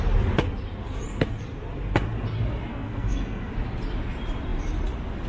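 Three sharp footsteps on a hard walkway, spaced just under a second apart in the first couple of seconds, over a steady low background rumble.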